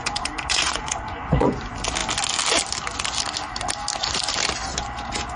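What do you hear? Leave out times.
Crinkling and rustling of trading cards and their packaging being handled, with irregular small clicks and a couple of sharper snaps.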